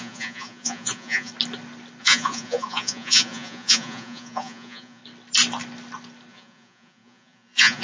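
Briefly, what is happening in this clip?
Close-miked eating of shrimp noodles with vegetables.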